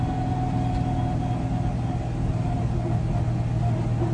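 Small-block Ford 302 V8 of a Fox-body Mustang bracket car running steadily at part throttle, around 2,500 rpm, heard from inside the cabin.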